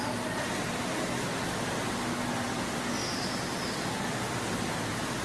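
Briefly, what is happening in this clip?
Steady splashing of a small rock waterfall, water falling over rocks into a pool. A few faint, short, high chirps slide downward at intervals over the water noise.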